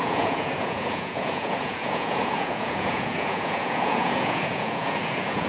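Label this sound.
passenger train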